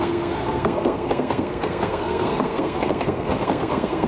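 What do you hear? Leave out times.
Izu Kyuko 2100 series 'Resort 21' electric train running past close by: wheels clattering over the rail joints, with a whine that rises in pitch as it gathers speed.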